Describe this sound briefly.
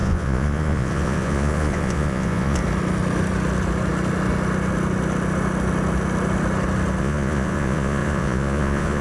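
Motorcycle engine running steadily while riding at an even cruising speed, with wind noise on the microphone.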